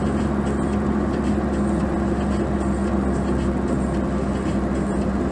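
Steady engine hum and road noise inside a moving car's cabin.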